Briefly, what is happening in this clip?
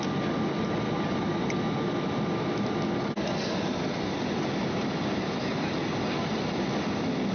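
Steady cabin noise inside an Embraer 190 airliner in flight: the wing-mounted General Electric CF34 turbofan engines and the rushing airflow make an even, unbroken noise.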